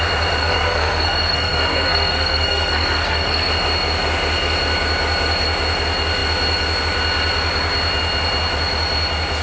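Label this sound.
freight train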